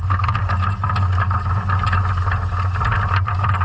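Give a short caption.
Steady underwater noise of a scallop dredge under tow across the seabed, heard from a camera on the dredge frame: a constant low drone that does not let up.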